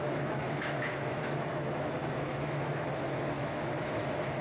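Steady hum and rumble of glassworks machinery: furnaces and extraction fans running, with a couple of short light clicks about half a second in and another near the end.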